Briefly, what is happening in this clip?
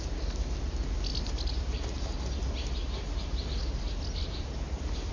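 Outdoor ambience: birds chirping faintly.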